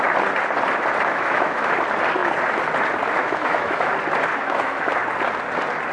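Large audience of students applauding, a dense, steady clapping that goes on without a break.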